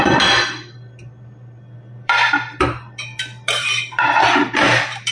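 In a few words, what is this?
pot and utensil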